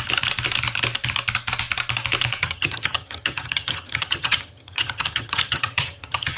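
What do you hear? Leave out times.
Typing on a Redragon Draconic K530 60% mechanical keyboard with brown switches, double-shot ABS keycaps and a metal plate. It starts with short runs of keystrokes broken by pauses.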